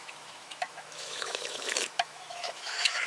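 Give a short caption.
A wooden spoon scraping and clicking against a black metal pan as the last of the rice and soup is gathered up, with close-up slurping and chewing between spoonfuls.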